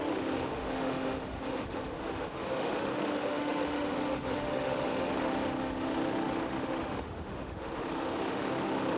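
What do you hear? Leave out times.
A small pellet production line running, with the ELF Systems Pellet Mill 772 press, conveyor and cooling fans together giving a loud, steady machine drone with several held tones.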